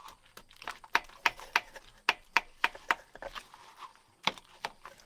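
Watermelon chunks being mashed in a mortar: a run of sharp knocks about three a second, a pause, then two more near the end.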